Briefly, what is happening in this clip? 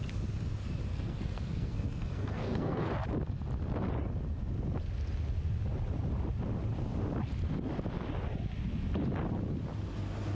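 Wind rushing over the microphone of a camera on a moving scooter riding through rain, over a steady low rumble.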